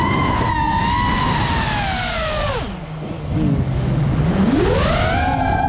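FPV drone's brushless motors and propellers whining, the pitch following the throttle: a high steady whine that falls steeply to a low hum about two and a half seconds in as the throttle is pulled back, then climbs back up about two seconds later as the throttle is opened again, over a rough rush of wind and prop wash.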